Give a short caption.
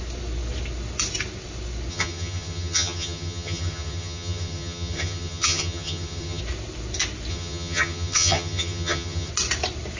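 Plastic rice paddle clicking against an enamel bowl as diced raw fish and chopped vegetables are tossed for ceviche.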